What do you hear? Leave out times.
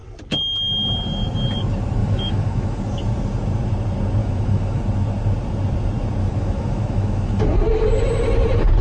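Diesel engine of a 2007 Peterbilt 335 dump truck heard from inside the cab.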